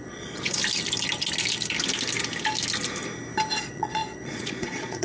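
A creamy sauce pouring from a saucepan into a glass baking dish, splashing steadily from about a second in to three seconds in. After that come scattered drips and small taps as a silicone spatula scrapes the last of it from the pot.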